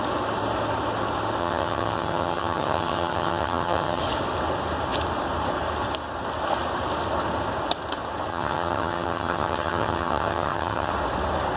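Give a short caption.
Creek water rushing steadily through a breach in a beaver dam.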